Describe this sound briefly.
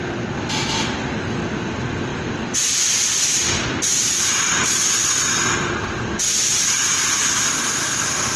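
R62A subway train standing at the platform with a steady rumble.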